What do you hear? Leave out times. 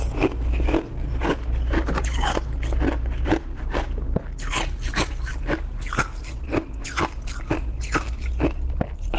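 Close-up crunching of a chunk of frozen slush ice being bitten and chewed, a dense run of crisp crunches.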